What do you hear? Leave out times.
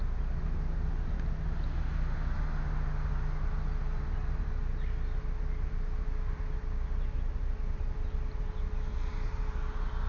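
Steady low rumble and hiss on a tiny keychain spy camera's microphone as the camera is carried about, with a faint steady hum.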